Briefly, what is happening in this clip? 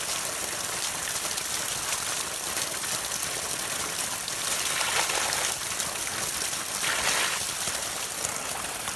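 Strong jet of water gushing steadily from a pipe outlet into a concrete tank.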